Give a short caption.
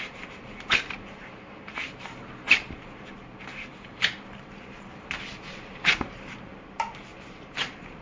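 Hand waxing with a cloth wax strip on a forearm.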